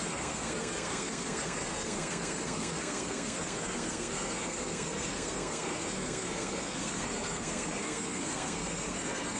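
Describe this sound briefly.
Rapier weaving loom running at speed: loud, steady, dense mechanical noise without a break.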